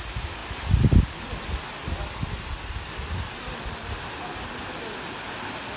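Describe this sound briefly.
Waterfall pouring into its pool: a steady, even hiss of rushing water.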